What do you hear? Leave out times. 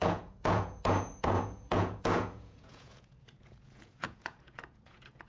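Claw hammer tapping the joints of a wooden wine-bottle rack together.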